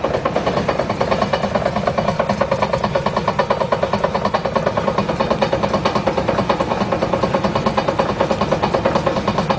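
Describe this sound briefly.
1956 Chrysler New Yorker's 354 Hemi V8 idling in neutral with the wheels off the ground, over a steady rhythmic 'dong dong dong' knock from the rear axle and drive shaft turning freely. The knocking comes only while the brakes are off, which points to the driveline rather than the engine.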